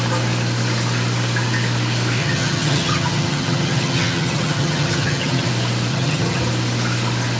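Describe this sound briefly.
Saltwater aquarium's pump and circulating water: a steady low hum under a constant trickling hiss of moving water.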